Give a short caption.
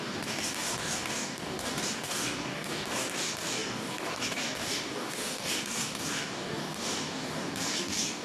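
Boxing gloves landing on a heavy punching bag in quick, irregular punches, over a steady hubbub of gym noise and voices.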